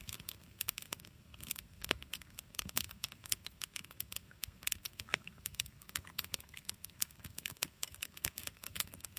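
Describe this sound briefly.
Small wood campfire crackling with sharp pops.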